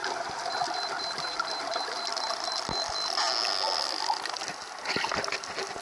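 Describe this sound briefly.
Underwater sound picked up through an action camera's waterproof housing: a steady hiss of water noise, sprinkled with many faint crackles and ticks.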